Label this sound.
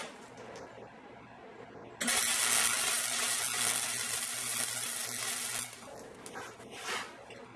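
MIG welder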